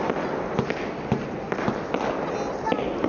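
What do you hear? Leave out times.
Fireworks going off.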